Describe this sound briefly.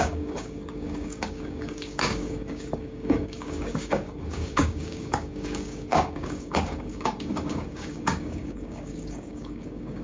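Wet sourdough being stretched out on a wooden table.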